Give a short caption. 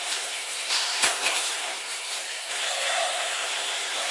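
TIG welding arc on a pipe joint, hissing steadily and swelling now and then as the torch and filler wire work the puddle.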